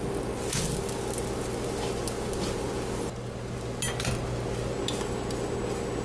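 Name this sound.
clicks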